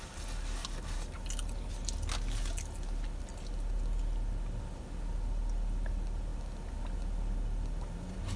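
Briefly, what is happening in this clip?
Close-up chewing and biting of fried breaded chicken fingers, with scattered crunches and mouth clicks, over a steady low rumble inside a car.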